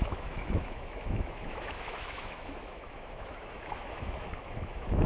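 Wind buffeting the microphone: uneven low rumbling gusts, heaviest at the start and again from about five seconds in.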